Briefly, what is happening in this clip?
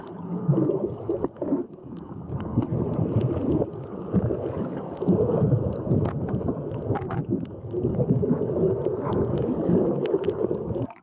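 Water noise from a camera at the waterline and under water.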